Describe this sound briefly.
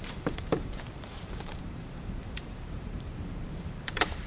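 Footsteps on dry leaf litter.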